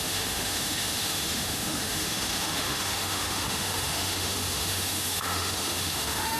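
Fishing catamaran motoring into harbour: a steady low engine hum under the hiss of its churning wash, with breeze on the microphone.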